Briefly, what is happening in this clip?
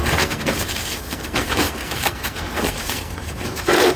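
Scattered scrapes, clicks and light knocks of stone and hand tools as marble slabs are set on a mortar bed.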